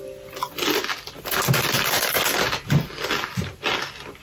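Potato crisps being crunched and chewed with the mouth closed, a run of crunches starting about a second in.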